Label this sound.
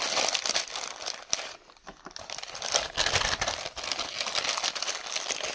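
plastic bag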